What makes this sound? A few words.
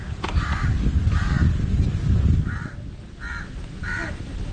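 crow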